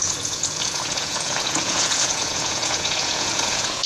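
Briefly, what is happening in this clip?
Beetroot and lentil vadai batter deep-frying in hot oil: a steady sizzling hiss that starts as the batter goes in and builds, broken by sharp crackles and pops.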